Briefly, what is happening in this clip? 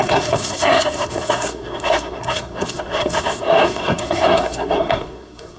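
Wire whisk beating thick powdered-sugar icing in a stainless steel bowl: rapid scraping and clinking of the wires against the metal.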